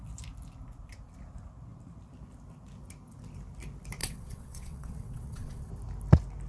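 A cat chewing and crunching dry food, a run of small irregular crunchy clicks, with one sharper click about six seconds in.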